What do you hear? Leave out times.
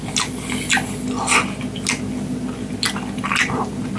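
A person eating noodle soup close to the microphone: chewing and small wet mouth clicks throughout, with about six louder slurps of broth and noodles from a spoon.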